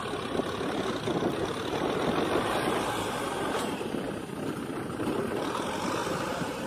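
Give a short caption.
Tractor engine running steadily.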